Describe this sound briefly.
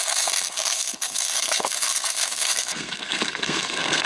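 Plastic packaging crinkling and crackling as it is slit and pulled open by hand.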